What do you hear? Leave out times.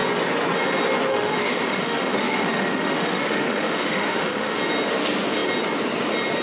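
Amtrak passenger trains rolling past on the tracks: a steady rush of wheel and rail noise.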